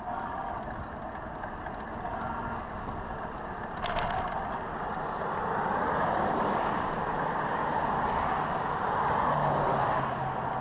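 Steady road noise of riding along a street, with a motor vehicle passing: its sound swells from about halfway through, peaks near the end and then fades. A single sharp click about three and a half seconds in.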